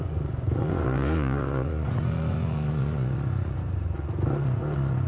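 Yamaha R15M's 155 cc single-cylinder engine running under way. About half a second in it revs up quickly and drops straight back, then its note falls gradually as the bike slows, and it settles to a steady note.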